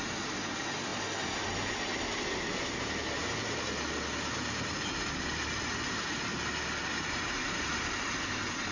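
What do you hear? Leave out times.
Sheshnaag, a 2.8 km freight train of four trains coupled together, rolling steadily past a station platform: a continuous rumble of its wagons on the rails.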